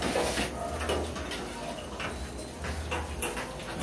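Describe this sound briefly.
Irregular metal clicks and light knocks as a rotisserie spit is fitted into the brackets of a Hanabishi countertop electric oven.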